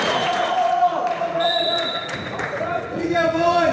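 Shouting voices of players and spectators echoing in a school gymnasium during a volleyball rally, with short sharp knocks from the ball and shoes on the hardwood court. A brief high steady tone sounds about one and a half seconds in.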